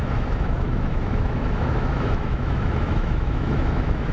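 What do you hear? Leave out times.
BMW F850GS Adventure's parallel-twin engine running steadily in fifth gear at about 70 km/h on a dirt road, mixed with tyre noise on the loose surface and wind on the microphone.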